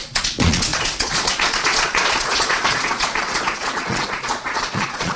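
Theatre audience applauding: dense, steady clapping that starts almost at once and keeps going.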